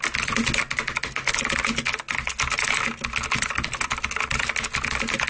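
Rapid computer-keyboard typing, many keystrokes a second, which stops abruptly near the end.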